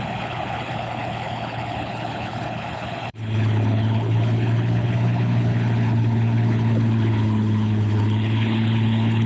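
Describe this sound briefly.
Rice combine harvesters running steadily while cutting paddy, in several clips one after another.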